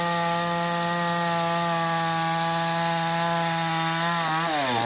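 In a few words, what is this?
chainsaw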